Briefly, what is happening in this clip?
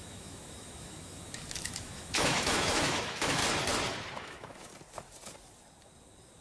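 Night-time crickets chirring steadily.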